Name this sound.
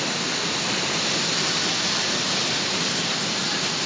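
crowd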